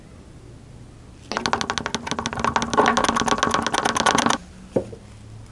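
Wooden craft stick stirring oil-and-wax finish paste in a glass jar, clicking rapidly against the glass, about ten clicks a second for about three seconds. A single knock follows about a second later.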